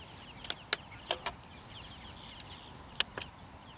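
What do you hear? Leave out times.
Irregular plastic clicks and clacks from a Hubsan X4 Pro (H109S) radio-control transmitter being handled, its two sticks spun around their limits and its trim buttons and switches pressed during stick calibration.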